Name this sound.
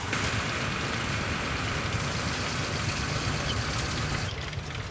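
halftrack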